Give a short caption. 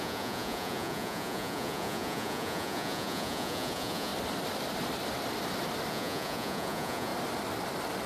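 Fast mountain stream rushing and splashing over a bed of rocks and boulders, a steady loud rush.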